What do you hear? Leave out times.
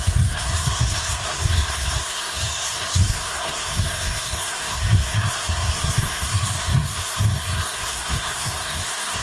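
Brazing torch flame hissing steadily over an uneven low rumble, heating a cracked cast-iron steam chest casting to red heat while brazing rod is fed into the crack.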